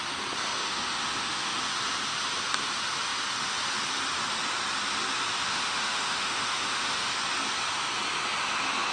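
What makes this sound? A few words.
hiss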